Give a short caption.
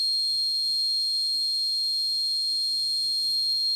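Alert buzzer on an Arduino GPS/GSM tracking board sounding one continuous, loud, high-pitched tone: the panic-button emergency alarm, going while the board sends the emergency SMS.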